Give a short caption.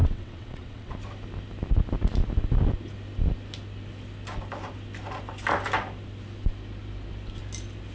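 Irregular clicks, knocks and rattles of hands working at a door's hinge and frame, over a steady low hum.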